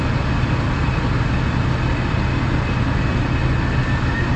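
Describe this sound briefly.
Fire apparatus diesel engines running steadily at a structure fire: a constant low hum under an even rushing noise, unchanging throughout.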